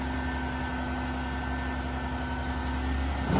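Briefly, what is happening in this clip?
Autocar ACX garbage truck standing still with its engine idling.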